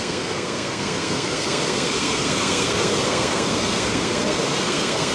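Steady sea surf washing against a rocky shore, mixed with wind. It grows a little louder about one and a half seconds in.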